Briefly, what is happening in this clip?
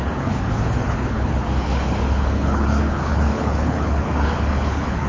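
Steady low rumble of distant city road traffic.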